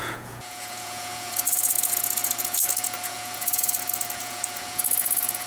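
Metal thumb nuts being spun off the threaded standoffs of a CPU water-block mounting bracket: three short spurts of fast, fine ticking, with one sharper click about three seconds in.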